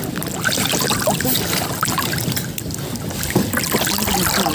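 Shallow seawater sloshing and lapping, with small irregular splashes, as people wade through it. A faint voice comes in during the last second or so.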